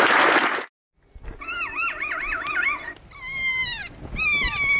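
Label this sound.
applause, kea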